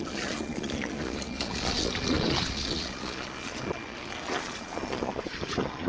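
A small dinghy being rowed with wooden oars: water washing and splashing, with a few short knocks from the oars, under wind rumbling on the microphone.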